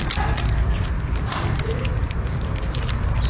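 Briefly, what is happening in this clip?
Cat chewing wet food close up: an irregular run of sharp, wet clicks from its mouth, over a low steady rumble.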